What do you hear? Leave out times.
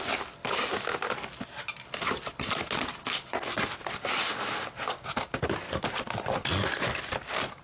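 Paper and cardboard packaging being handled: a paper sleeve slid over a boxed set and a cardboard shipping box's flaps moved, with crinkling, scraping and small knocks.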